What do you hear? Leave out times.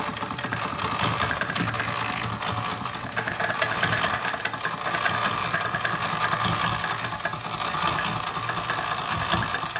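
Wilesco live-steam model tractor running, its stamped metal reduction gears keeping up a fast, steady clatter that drowns out the steam engine.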